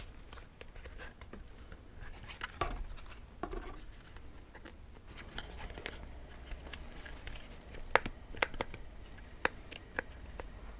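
Hands working a plastic backup-camera housing to release its clips: scattered clicks, taps and rustling of plastic, with a few sharper clicks late on.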